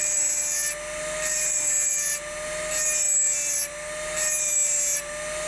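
High-speed rotary engraving drill with a small diamond ball burr grinding into wet crystal glass. A steady motor whine runs under a gritty hiss that comes in about five strokes of roughly a second each, the burr lifting off briefly between them.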